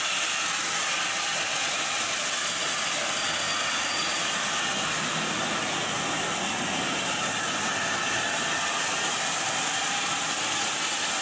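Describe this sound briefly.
Loud, steady hiss of steam from the Hunslet Austerity 0-6-0 saddle tank locomotive NCB No.19.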